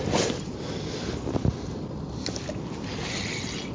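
Casting and retrieving a spinner on a spinning rod while wading in calm water. A soft swish just after the start, a short knock about one and a half seconds in and a brief click about a second later come from handling the rod and reel, over a steady faint hiss of water and light wind.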